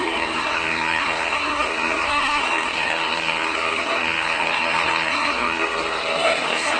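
A steady hum made of many held tones, unchanging throughout.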